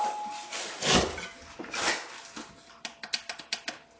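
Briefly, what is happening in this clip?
Handling noises.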